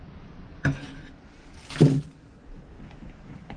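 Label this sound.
knife chopping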